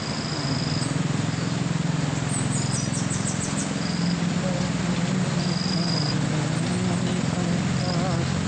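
Insects calling: short high-pitched chirps here and there, and a quick run of ticks about two and a half seconds in, over a steady low hum.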